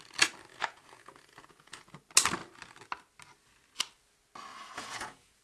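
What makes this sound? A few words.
plastic packaging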